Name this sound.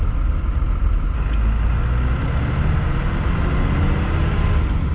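diesel truck engine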